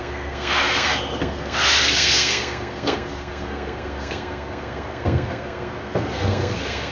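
Resin-bonded batting and a clear acrylic quilting ruler being slid and shifted on a cutting mat: two brief rustling swishes, a light click, then a couple of soft bumps.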